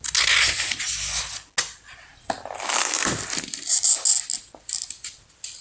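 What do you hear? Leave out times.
Pages of a spiral-bound sketchbook being turned by hand: paper rustling in two bursts.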